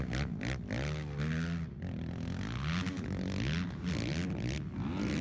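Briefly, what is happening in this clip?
Several racing ATV engines revving, their pitch rising and falling over and over as the quads accelerate and shift around a dirt motocross track.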